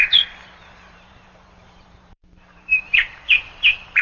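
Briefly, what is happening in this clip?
A small bird singing: bouts of quick high chirps, each run ending in a rising note.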